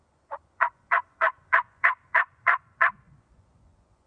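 A series of nine evenly spaced hen-turkey yelps, about three a second, made on a diaphragm mouth call to call in a gobbler.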